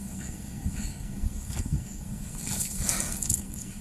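Water buffalo grazing as it lies in a mud wallow: faint tearing and chewing of grass, with a louder rustle about three seconds in.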